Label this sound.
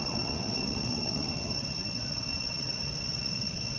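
insects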